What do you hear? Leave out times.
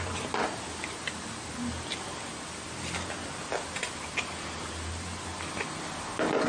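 Small hard plastic toy furniture pieces clicking and tapping as they are handled and set down on a hard surface.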